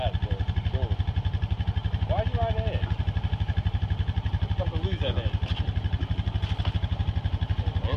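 A motor vehicle's engine idling close to the microphone, a steady fast low throb that does not change, with faint voices calling over it.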